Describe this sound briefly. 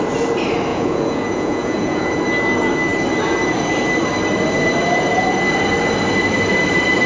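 London Overground Class 378 electric multiple unit pulling out of an underground platform. Its traction motors whine in several tones that rise slowly in pitch as it accelerates, over steady wheel and rail rumble, with a steady high whistle throughout.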